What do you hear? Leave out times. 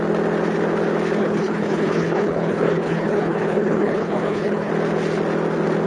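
Yamaha XTZ125's single-cylinder four-stroke engine running at a steady cruising pitch while the bike rides along at constant speed, over a steady rush of wind and road noise.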